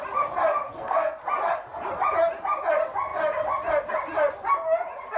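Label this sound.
dog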